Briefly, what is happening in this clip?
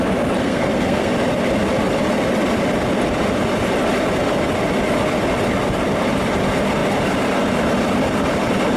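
Steam-hauled train, the former Deutsche Reichsbahn class 50 locomotive 50 3673 with its coaches, running at speed, heard through an open carriage window: a loud, steady rumble of wheels on the rails.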